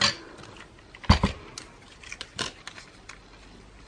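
Clicks and knocks from a small hand-cranked die-cutting machine being worked and handled, the loudest knock about one and a half seconds in. Fainter paper-handling ticks follow.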